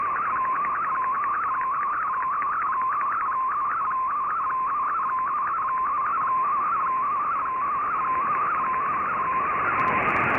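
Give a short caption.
Shortwave MFSK picture transmission heard through a communications receiver: a single tone just above 1 kHz warbling up and down in a fast, steady repeating pattern as each image line is sent, over constant band hiss. Three short swells of hiss and static come through.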